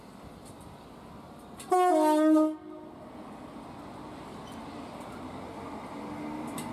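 Greater Anglia Class 321 electric multiple unit sounding its two-tone horn about two seconds in: a short, loud blast, high note dropping to a lower one, under a second long. Afterwards the train's running noise grows steadily louder as it moves along the platform.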